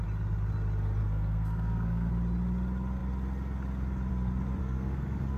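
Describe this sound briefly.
Off-road 4x4's engine running at low revs while crawling over rocks, its pitch wavering up and down.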